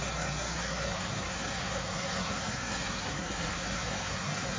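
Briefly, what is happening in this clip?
Electric arc welding on steel.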